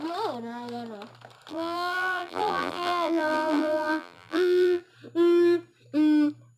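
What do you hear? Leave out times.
A young girl singing without clear words, her voice sliding and bending in pitch.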